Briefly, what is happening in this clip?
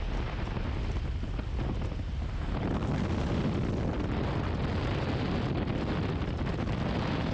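Loud, steady wind rush buffeting a helmet camera's microphone in the slipstream at a jump plane's open door, mixed with the aircraft's engine noise.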